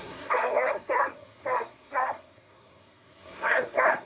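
A dog barking at an upright vacuum cleaner pushed toward it: a quick run of about five sharp barks, a pause, then two more.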